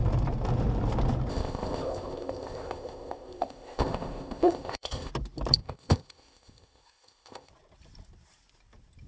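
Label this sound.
glider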